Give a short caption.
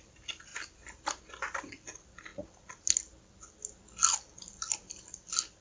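Close-up eating sounds: crisp fried food bitten and chewed.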